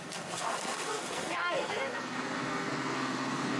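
Outdoor river ambience: a steady wash of shallow flowing water and splashing, with distant children's voices and one raised call about one and a half seconds in. A steady low hum comes in during the second half.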